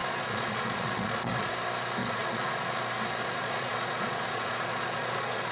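A 7 CFM HVAC vacuum pump running steadily, pulling a deep vacuum on a small glass jar of water. A faint tick comes about a second in.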